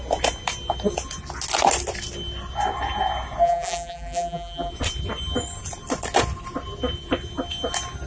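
Fingers picking apart rotten, crumbly bamboo and the stingless bee nest inside it: scattered small cracks, crunches and crinkles, with a louder crackle about one and a half seconds in.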